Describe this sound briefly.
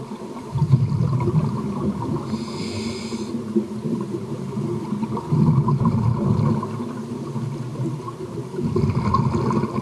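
Scuba diver breathing through a regulator underwater.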